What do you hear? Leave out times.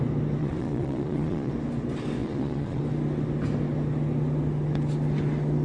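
Steady low hum of commercial laundromat dryers running, with faint rustles and clicks of dry clothes being pulled from a dryer drum into a cart.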